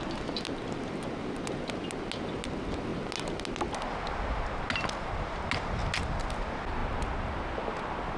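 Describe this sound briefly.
Wood fire crackling and popping, with sharp irregular snaps over a steady hiss of burning logs.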